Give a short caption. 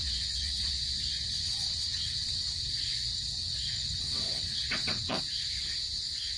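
Steady high-pitched drone of insects in the background.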